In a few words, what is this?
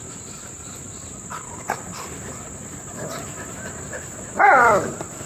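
dog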